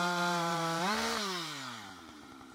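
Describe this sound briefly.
Husqvarna 560 XP two-stroke chainsaw at full throttle cutting through a log, its pitch sagging slightly under load.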